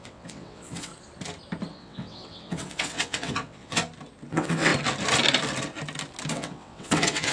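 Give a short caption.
Black Labrador puppy knocking about and dragging a plastic watering can over stone paving: irregular knocks and clatters.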